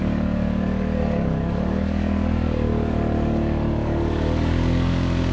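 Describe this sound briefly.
Quad bike (ATV) engine running at a low, fairly steady throttle with small dips in pitch, crawling through soft, waterlogged bog ground.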